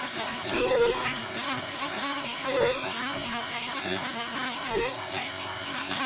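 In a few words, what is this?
kitten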